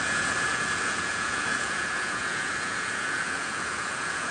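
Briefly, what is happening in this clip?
Cordless handheld vacuum switching on and running steadily with a high whine.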